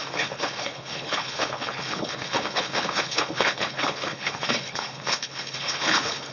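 Diamond painting canvas with its plastic cover film crinkling and rustling continuously as it is rolled by hand in the opposite direction.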